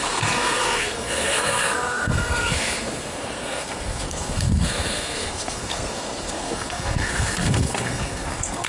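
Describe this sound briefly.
Caged quail chirping and calling, with scattered thumps and knocks through the stretch.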